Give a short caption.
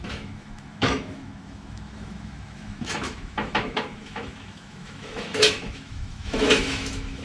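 Steel tube frame being shoved off a box trailer: irregular metal knocks and clanks as the frame shifts on the trailer.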